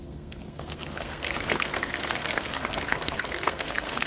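Applause by a group of people clapping, starting about a second in and quickly growing louder into steady clapping.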